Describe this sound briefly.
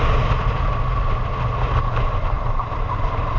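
Motorcycle engine running at a steady cruise, mixed with wind rushing over the camera microphone.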